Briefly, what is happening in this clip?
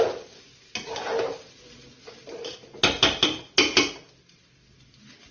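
Spatula stirring and scraping rice as it fries in ghee in a stainless steel pot, with a light sizzle.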